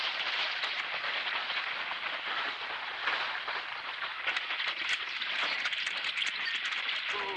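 Horse-drawn wagon rolling along: a steady rattling, crackling noise of wheels and hooves.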